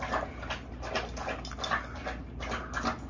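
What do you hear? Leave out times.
Chow chow licking out an emptied food bowl: a run of quick, irregular licks and light clicks of tongue on the bowl.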